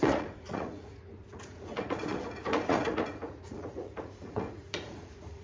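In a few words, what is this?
stirring pot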